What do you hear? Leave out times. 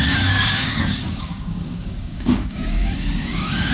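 Large-scale radio-controlled truck's motor revving up and down in bursts as it is driven hard and jumped, with a whine that rises and falls and sharp knocks now and then.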